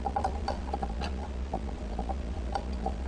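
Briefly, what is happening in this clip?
Small irregular clicks and taps of a long screwdriver's tip working a terminal screw on a plastic replacement cord plug, some single and some in quick clusters, over a low steady hum.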